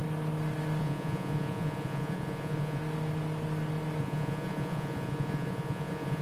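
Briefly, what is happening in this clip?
Motorboat engine running under way at a steady speed: an even hum that holds one pitch, with rushing noise beneath it.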